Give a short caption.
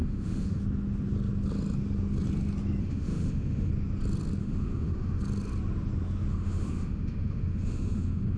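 Orange tabby cat purring steadily while being stroked.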